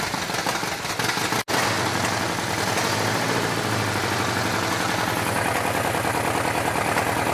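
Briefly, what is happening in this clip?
Chevy 350 small-block V8 in a Farmall H tractor running roughly through its upright exhaust stacks, as air-fuel and timing adjustments are made; the owner takes the rough running for burnt valves.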